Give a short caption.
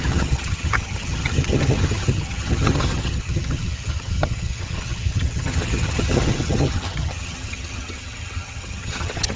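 Wind buffeting the action camera's microphone as a mountain bike rolls fast down a dirt trail, a loud low rumble with scattered clicks and rattles from the bike over rough ground.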